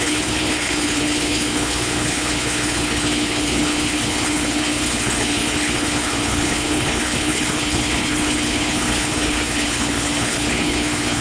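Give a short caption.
Wood-Mizer LT35 portable band sawmill running steadily.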